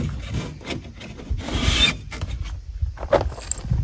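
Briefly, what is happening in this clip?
Expanded-polystyrene ICF foam panels rubbing and scraping against each other as they are pushed and fitted into place by hand, with irregular knocks.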